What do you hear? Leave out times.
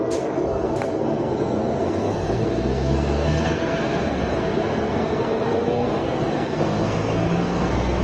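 Cabin noise of a BKM-32100D trolleybus under way: steady running and road noise.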